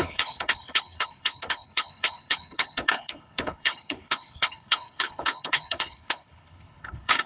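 Metal-on-metal tapping as the new alternator is knocked into its mount on a 2016 Dodge Journey: about three or four sharp strikes a second, each with a brief metallic ring, pausing briefly near the end.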